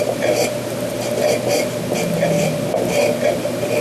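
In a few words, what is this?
pencil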